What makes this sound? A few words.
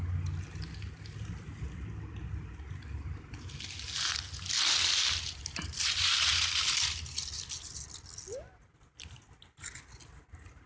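leaves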